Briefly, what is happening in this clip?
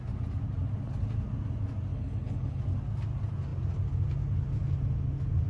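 Steady low engine and road rumble of a moving vehicle, heard from inside the cabin.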